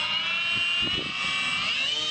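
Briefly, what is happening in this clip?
Electric motor and propeller of an RC flying wing whining.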